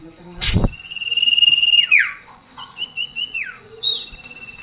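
Female common iora (cipoh) whistling its sirtu-type call: long, steady, high whistles that each end in a sharp fall in pitch, with a quick run of three short falling notes between them. A single thump comes under a second in.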